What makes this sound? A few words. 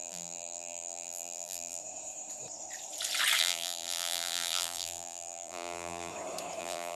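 pouring water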